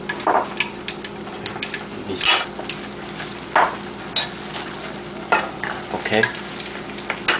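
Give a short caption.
Wooden spoon stirring cornstarch into a simmering sauce in a stainless-steel skillet, with frequent small knocks and scrapes against the pan and the sauce sizzling.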